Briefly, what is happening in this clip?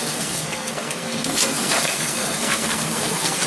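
Cloth rag rubbing polishing compound into a surfboard's wet-sanded epoxy surface by hand, compounding the repair to bring back its shine: faint scratchy swishes in quick strokes.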